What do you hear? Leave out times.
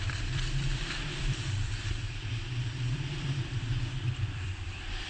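Skis sliding and hissing through snow on a steep descent, with wind rumbling on the GoPro's microphone.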